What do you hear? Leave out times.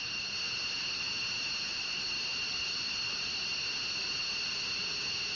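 F-15C Eagle's Pratt & Whitney F100 turbofan engines running at ground idle after start-up: a loud, steady high-pitched whine over a jet rush.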